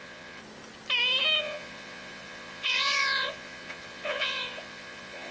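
Grey tabby cat meowing three times, about a second and a half apart, each call falling slightly in pitch and the third shorter, with a fainter meow just before the end.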